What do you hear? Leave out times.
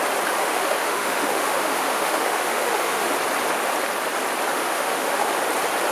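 River water running, a steady, even rush of flowing water with no breaks or single splashes standing out.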